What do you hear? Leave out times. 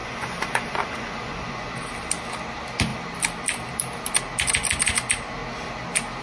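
Keys of a Keychron K8 Pro mechanical keyboard clicking as they are pressed down, in irregular single clicks and short quick runs rather than steady typing.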